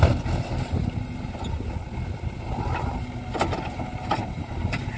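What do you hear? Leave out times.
JCB 3DX backhoe loader's diesel engine running steadily under load as the backhoe arm digs and swings.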